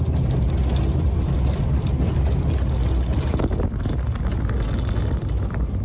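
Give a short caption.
Supercharged VW G60 four-cylinder engine of an open-top Golf Cabriolet running at low road speed, heard from inside the car as a steady low rumble. Wind buffeting on the microphone mixes in.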